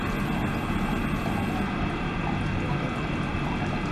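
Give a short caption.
Flow-through ultrasonic tank running: a steady churning hiss of circulating, agitated water, with the pump and the ultrasonic cavitation adding a few steady high-pitched tones.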